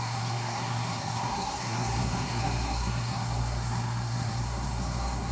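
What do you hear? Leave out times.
Commercial refrigeration rack compressors running with a steady hum and a few steady tones.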